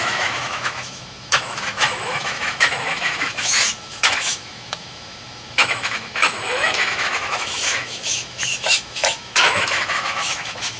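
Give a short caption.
Radio-controlled monster truck driven across a rug in short bursts: its motor whirring and tyres scuffing the carpet, with scattered clicks and knocks.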